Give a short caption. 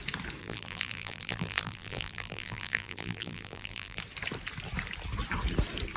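Several cats eating wet cat food together: dense, wet chewing, smacking and lapping clicks without a break.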